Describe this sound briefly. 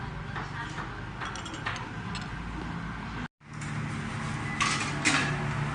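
Metal spoon clinking against a ceramic bowl as it scoops soft tofu pudding. After a sudden break, the sound of a busy street food stall follows: a steady low hum with utensil clatter and voices in the background.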